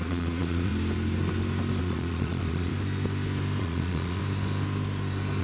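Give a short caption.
Side-by-side UTV engine running steadily under way, heard from inside the open cab, a constant low hum with road noise.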